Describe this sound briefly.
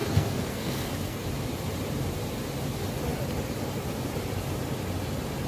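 Steady rush of a waterfall and stream.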